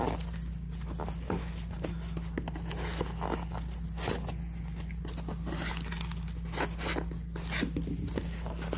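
Hands pulling and tearing at a small cardboard shipping box that resists opening: scattered scraping, tearing and sharp cardboard clicks, the two loudest about one and a half and four seconds in, over a steady low hum.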